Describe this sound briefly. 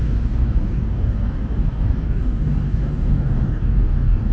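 City road traffic: a steady low rumble of engines and tyres from vehicles moving along the street.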